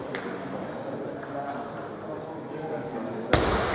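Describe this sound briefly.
Table tennis ball clicks and bounces ringing in the echo of a large sports hall, with a handful of sharp knocks spread through, over a murmur of voices.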